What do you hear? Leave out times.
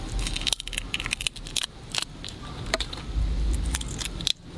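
Raw whole shrimp handled and pulled apart in a wicker basket: irregular crisp clicks and crackles of shells rubbing together and against the wicker, with a low rumble beneath at times.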